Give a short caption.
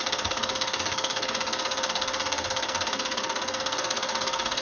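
Cine film projector running steadily: an even mechanical hum with a constant tone and a wide hiss.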